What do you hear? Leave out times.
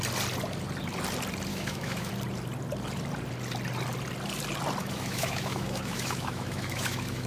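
Lake water sloshing and splashing irregularly as a person wades through it, pushing a floating dock section on foam floats, over a steady low hum.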